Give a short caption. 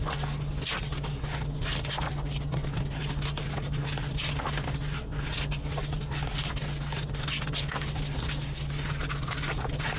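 Glossy photobook pages of a K-pop album being turned by hand: short paper rustles and swishes scattered throughout, a couple of sharper flicks standing out, over a faint steady low hum.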